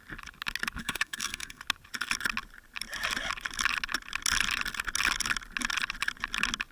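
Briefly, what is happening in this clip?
Water splashing and sloshing at the surface against an underwater camera housing, heard as bursts of crackly clicking and gurgling with quieter gaps between.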